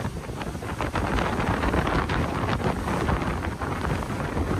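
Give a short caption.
Wind buffeting the microphone over the rush and splash of water against the hull of a fishing boat running fast through the chop, with spray breaking off the side.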